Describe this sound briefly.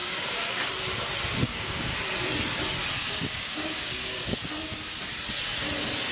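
Steady hiss of a spray gun applying corrosion-resistant coating to the welded joints of steel solar reflectors, with a few light knocks.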